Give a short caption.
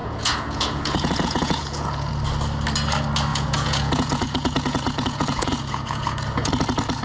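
Airsoft guns firing in rapid full-auto bursts, strings of sharp snapping shots that come and go throughout.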